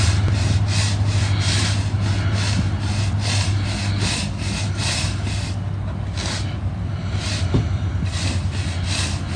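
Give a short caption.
Stiff push broom scrubbing dry absorbent powder back and forth over asphalt, in quick repeated strokes, over the steady low hum of an idling vehicle engine.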